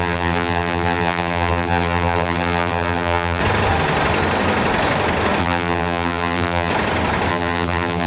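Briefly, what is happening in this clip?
Cabin of a 2011 NABI 40-SFW transit bus with its Cummins ISL9 diesel engine running: a steady engine drone with low hum, heard from on board.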